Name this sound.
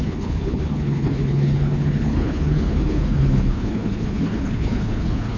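vehicle engine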